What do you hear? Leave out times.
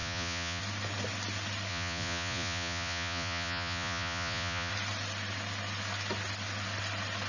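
Stir-frying in a nonstick wok: garlic and chilli sizzling in oil.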